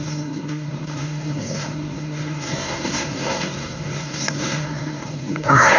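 A pug puppy tugging at a disposable puppy pad with its teeth: soft rustling and crinkling of the plastic-backed pad with a few small clicks, then a louder crinkle near the end as the pad is yanked up.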